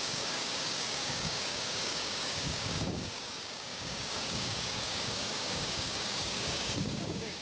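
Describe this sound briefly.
Waterfall pouring onto rocks into its plunge pool.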